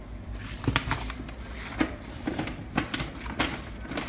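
Scattered light clicks and knocks of kitchen utensils against a ceramic mixing bowl of thick batter, coming irregularly from about a second in.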